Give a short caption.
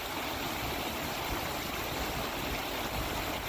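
Shallow, rocky stream rushing over riffles: a steady rush of flowing water.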